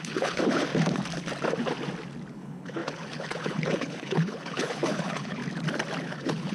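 A hooked bluefish thrashing at the surface, water splashing and sloshing in irregular bursts. The splashing eases about two and a half seconds in, then picks up again.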